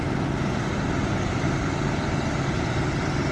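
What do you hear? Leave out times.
Engine of a telescopic boom lift running steadily at an even idle, a constant low hum with mechanical noise over it.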